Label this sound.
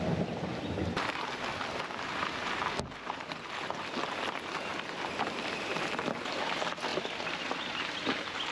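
water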